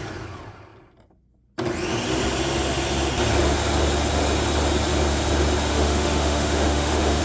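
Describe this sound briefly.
Countertop blender puréeing soup.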